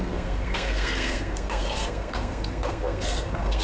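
Metal ladle stirring tomato rasam in a stainless steel pan, with scattered light clinks and scrapes of metal against the pan.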